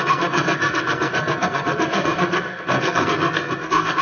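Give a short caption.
A thread file rasping back and forth in quick strokes across a bolt's damaged external thread, filing out the damaged sections to restore the thread.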